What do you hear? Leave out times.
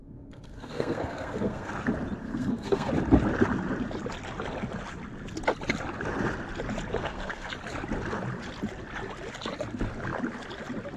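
Kayak moving through choppy water: water splashing and slapping irregularly against the hull at the bow, over a steady rush of water and wind on the microphone.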